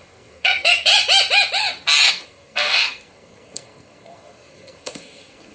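Pet Indian ringneck parakeet giving a quick run of about seven shrill calls, then two harsher screeches. A single brief click comes about four and a half seconds in.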